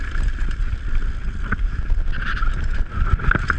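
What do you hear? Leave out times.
Wind buffeting the camera microphone over the rattle and clatter of an Orange 5 full-suspension mountain bike running fast down a rocky dirt trail, with frequent sharp knocks as the wheels hit stones and ruts.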